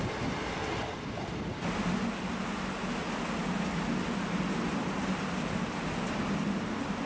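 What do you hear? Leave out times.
Northern Class 333 electric multiple unit running over the station pointwork.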